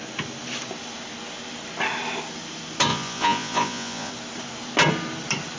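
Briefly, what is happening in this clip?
A steel wrench clinking and knocking against a car's rear brake caliper bracket and its bolts as the bracket is being unbolted.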